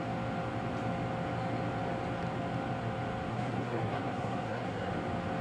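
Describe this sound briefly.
Electric commuter train approaching the station: a steady running noise with a faint, steady high hum.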